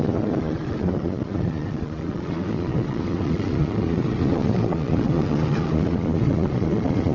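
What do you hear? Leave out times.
Hero Xpulse 200 single-cylinder motorcycle engine running steadily under way, with heavy wind buffeting on the helmet-mounted microphone.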